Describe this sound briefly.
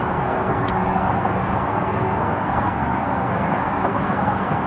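Steady highway traffic noise from passing semi trucks and cars, with tyres on the road and engines running.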